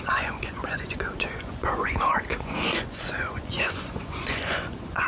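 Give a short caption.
A man whispering quietly throughout, keeping his voice down so as not to wake a sleeping household.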